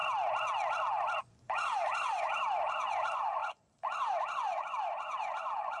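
Boblov KJ09 body camera's built-in siren sounding through its small speaker: a fast yelping siren that sweeps up and down several times a second, in three bursts of about two seconds each with brief gaps between them.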